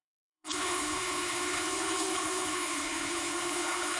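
Walkera Runner 250 racing quadcopter's brushless motors and propellers giving a steady whine while it hovers low, the pitch wavering a little as it is steered. The sound starts abruptly about half a second in, after dead silence.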